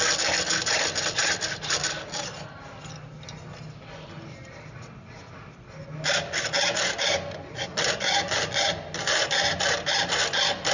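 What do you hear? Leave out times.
Jeweler's saw blade cutting through thin copper sheet on a wooden bench pin.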